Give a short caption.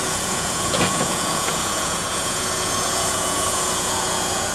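Steady hiss of outdoor ambience picked up by a camcorder's built-in microphone at a football pitch.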